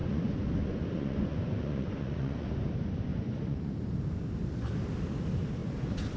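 Wind buffeting the camera's microphone: a steady low rumble with hiss, with a few sharp clicks near the end as a hand handles the camera.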